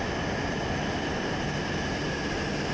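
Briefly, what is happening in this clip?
E7 series Shinkansen train pulling slowly into the station alongside the platform: a steady rumble of wheels and traction motors with high, steady whines over it.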